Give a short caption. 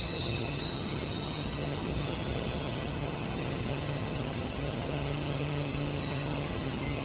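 Electric multiple-unit passenger train pulling slowly into a station platform over a steady low hum and rumble.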